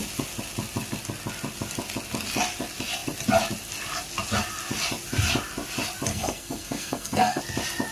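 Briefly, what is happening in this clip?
A spatula stirring and scraping a mashed boiled-egg and onion mixture around a frying pan in short irregular strokes, over a low sizzle.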